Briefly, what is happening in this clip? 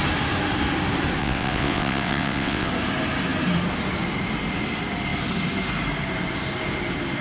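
Beijing Subway DKZ4 train's Toyo IGBT-VVVF inverter and traction motors whining as the train slows into the station, the whine gliding steadily down in pitch over rolling wheel-on-rail rumble. A few brief high hisses break in.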